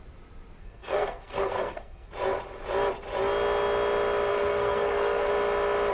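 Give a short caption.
Zoje C5000 industrial coverseam sewing machine run in several short bursts on the treadle.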